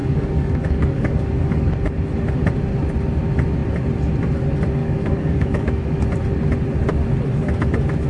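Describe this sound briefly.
Cabin noise of an Airbus A320 taxiing after landing: a steady rumble of the idling engines and the rolling airframe, with a steady hum throughout and a few faint clicks.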